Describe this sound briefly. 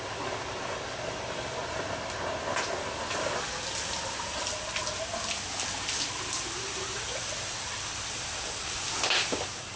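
Steam hissing and water boiling off a hot steel cannon tube as it is quenched after shrink fitting, the outer tube still at about 500 to 600 degrees.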